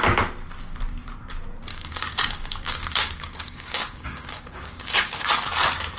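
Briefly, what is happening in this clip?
Hockey card pack wrappers crinkling and tearing as the packs are handled and ripped open, in irregular crackles and rips, with some knocks from the metal tin being handled.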